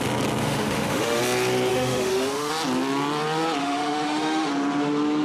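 Two Pro Street drag motorcycles launching off the start line: the engines run held at a steady high rev, then about half a second in they take off and the pitch climbs and drops back in steps, three times, as they shift up through the gears.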